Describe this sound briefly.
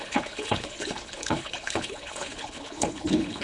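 Water trickling.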